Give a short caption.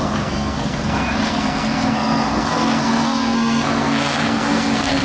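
Race truck engines running hard on a circuit, revving and passing, a continuous loud engine noise whose pitch climbs and drops again and again.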